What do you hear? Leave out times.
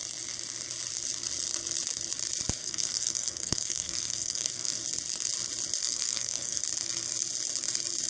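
Electric arc welding on steel.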